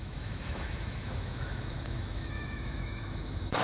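An FKW B-Böller firecracker exploding: one sharp, loud bang near the end, followed by a short echo.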